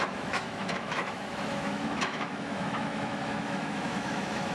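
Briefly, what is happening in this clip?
John Deere 330C LC excavator's 8.1-litre six-cylinder diesel engine running steadily, its note changing a few times.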